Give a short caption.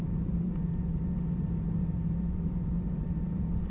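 Steady drone inside an Airbus A320's cabin as it taxis, the jet engines at low taxi power: a strong low hum with a thin steady whine above it.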